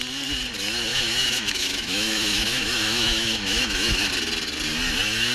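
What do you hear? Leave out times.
Dirt bike engine running hard under the rider.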